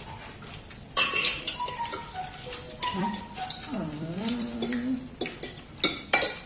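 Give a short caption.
Metal spoons and forks clinking and scraping on ceramic plates and bowls as people eat, in irregular taps throughout.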